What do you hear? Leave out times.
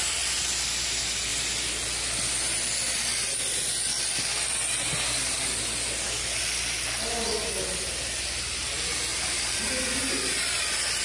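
Small electric model airplane's motor and propeller whirring in a gymnasium, swelling and fading several times as it flies past and away.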